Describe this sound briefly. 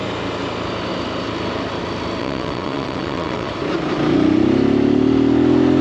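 Zontes G155 Scrambler's 155 cc single-cylinder engine under way.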